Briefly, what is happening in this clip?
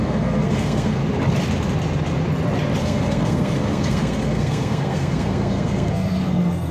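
Mercedes-Benz OM447hLA six-cylinder diesel of an O405N2 city bus droning steadily, heard from inside the passenger cabin while the bus drives slowly.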